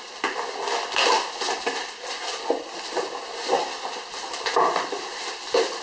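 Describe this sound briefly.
Cardboard shipping box being handled as books are worked out of it: irregular rustles, scrapes and light knocks.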